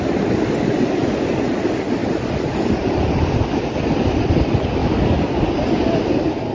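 Steady rushing noise of surf along a sandy beach, mixed with wind buffeting the microphone.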